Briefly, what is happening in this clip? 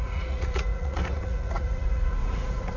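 Forklift engine running steadily with a steady whine over it while it holds a Jeep hard top up on straps. A few metal clanks ring out.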